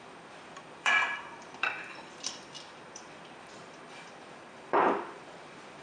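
A mixing bowl, balloon whisk and stainless steel ice-bath bowl knocking together as the bowl of whipped cream is lifted from the ice water: a sharp ringing clink, a few lighter clinks, then a heavier knock near the end.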